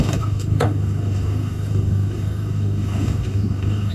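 Manual-transmission car's engine running at low speed, a steady low hum, with a short click about a second in and a loud sharp knock near the end.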